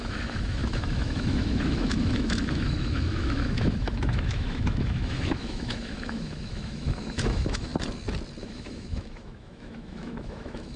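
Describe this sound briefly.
Mountain bike riding down a dirt flow trail: wind buffeting the camera's microphone, tyres rolling on dirt, and the bike clattering and rattling over bumps.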